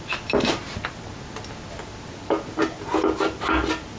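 Light metallic clicks and taps from a feeler gauge set being handled, its steel blades knocking together as a piston ring's end gap is checked in the cylinder. There are about half a dozen separate ticks, scattered, a couple with a short ring.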